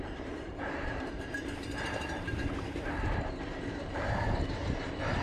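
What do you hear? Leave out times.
Mountain bike ridden over rough ground: tyres rumbling and the bike rattling.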